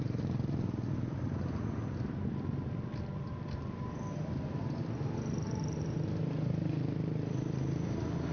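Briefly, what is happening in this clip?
Steady rumble of riding a bicycle along a street with the phone on the handlebars: wind buffeting the microphone and road noise, with motor traffic such as a passing motorbike mixed in.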